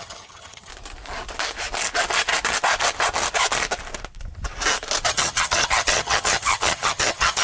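Rapid, even rasping strokes, about six a second, that start about one and a half seconds in and break off briefly about halfway: charcoal being worked into a lightning-arrestor earthing pit.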